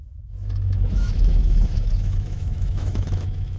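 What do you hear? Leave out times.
Car driving along a rough dirt track, its engine and road noise heard from inside the cabin.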